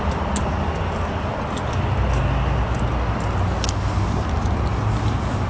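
Steady low rumble of outdoor traffic and lot ambience, uneven in level, with scattered light clicks and taps, the sharpest about three and a half seconds in.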